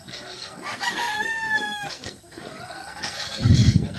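A rooster crowing once: one held call of about a second, falling slightly in pitch. Near the end, a loud low thudding noise.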